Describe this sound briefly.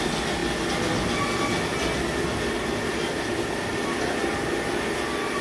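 Amada HA-400 automatic band saw running: a steady mechanical hum with several whining tones.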